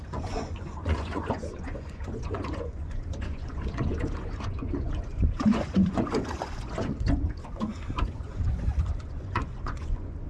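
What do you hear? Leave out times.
Water slapping and lapping against the hull of a small aluminium boat (a tinny) rocking on the chop, over a steady low wind rumble on the microphone.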